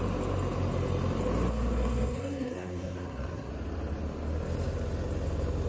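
Heavy diesel engine of a TATA Hitachi tracked excavator running steadily at close range. The low rumble eases about two and a half seconds in, and a thin high whine comes in at the start and holds.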